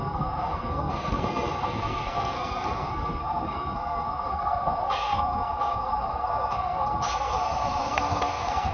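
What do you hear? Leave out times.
RC hydraulic excavator's electric motors and pump running with a steady whine as it digs and swings. Several rushes of gritty noise come as soil is scooped and dropped into the metal bed of the RC dump truck.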